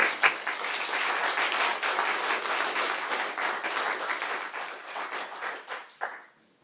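Audience applause: many hands clapping together, thinning out near the end with a last stray clap.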